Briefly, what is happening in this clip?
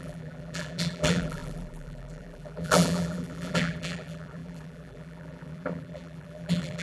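Engine running with a steady low hum under irregular sharp clanks and knocks of metal, as a small diesel shunter locomotive is moved on a lorry's tilted bed and ramps.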